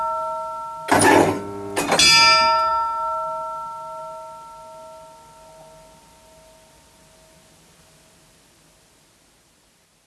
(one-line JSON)
{"description": "belfry of stafsäter herrgård, recorded inside the belfry.\nstafsäter recordings.\nrecorded july, 2008.", "latitude": "58.29", "longitude": "15.67", "altitude": "106", "timezone": "GMT+1"}